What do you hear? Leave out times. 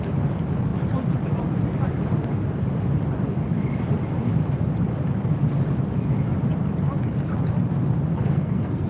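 Steady low rumble of harbour-side outdoor ambience, with no distinct events.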